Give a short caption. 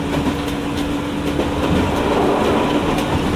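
Jomo Electric Railway 700-series electric train (ex-Keio 3000 series) running between stations, heard inside the car: a steady rumble with a drawn-out motor and gear whine, and wheels clacking over rail joints.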